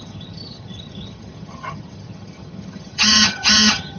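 An animal calling twice in quick succession near the end: two short, loud, pitched calls about half a second apart. Faint high chirping runs underneath.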